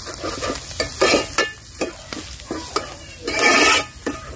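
Metal ladle stirring and scraping shallots, green chillies and curry leaves frying in oil in a metal pot, with sizzling. The scrapes come at irregular intervals, the longest and loudest about three and a half seconds in.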